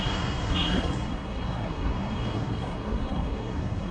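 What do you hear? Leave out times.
Steady hum of road traffic from busy city streets below.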